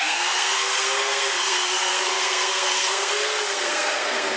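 Sliding compound miter saw spinning up and running as it crosscuts a cedar board, with a dust extractor drawing through the hose alongside. Its whine sags a little during the cut, recovers about three and a half seconds in, and starts to wind down at the very end.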